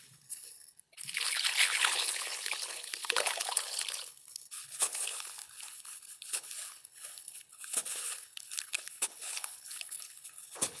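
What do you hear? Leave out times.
Crumbling sand-cement falling by hand into a bucket of water.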